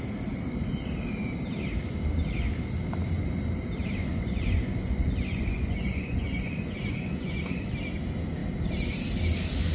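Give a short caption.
Insects chirping over a low steady rumble beside a standing freight train.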